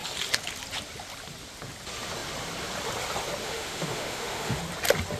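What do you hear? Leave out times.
Kayak on the move: paddle dips and scattered knocks against the hull, with light water noise.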